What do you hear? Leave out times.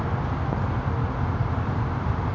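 Steady low rumble of distant vehicles.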